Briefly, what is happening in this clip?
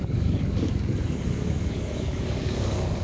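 Motorcycle engines running at low riding speed: a steady low rumble with road noise.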